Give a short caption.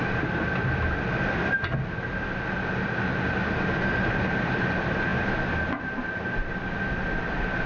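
Metal clicking and clanking as a cast metal porthole's dogs are worked loose and its hinged deadlight cover swung open.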